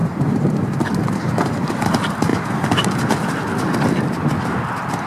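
Ridden horse's hoofbeats on a sand arena surface, with a cluster of sharper, louder hits around two to three seconds in as the horse passes close.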